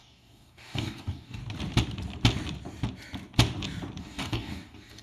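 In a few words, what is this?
thumps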